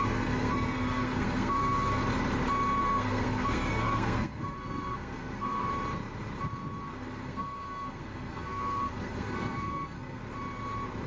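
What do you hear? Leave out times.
Alarm beeper sounding steady repeating beeps while the Galbreath roll-off hoist is worked, over the Mack truck's diesel engine running.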